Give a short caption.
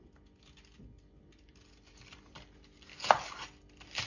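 Chef's knife slicing a head of white cabbage into strips on a wooden cutting board: runs of quick cuts, each ending in a knock of the blade on the board, with pauses between runs.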